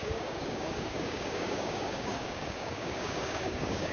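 Small ocean waves washing steadily onto a sandy beach, with wind on the microphone.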